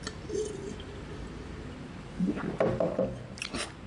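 Drinking from a glass jar with quiet swallows, then a few sharp knocks between about two and a half and three and a half seconds in as the glass jar is set down on the table.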